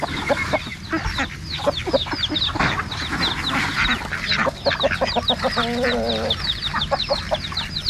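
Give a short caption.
A flock of ducks feeding on unhusked rice grains from a hand and off the ground, with a fast, steady patter of short clicks from their bills and quacking.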